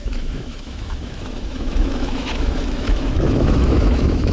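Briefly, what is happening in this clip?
Niner EMD 9 hardtail mountain bike rolling fast down dirt singletrack, tyres rumbling over the dirt with wind buffeting the microphone.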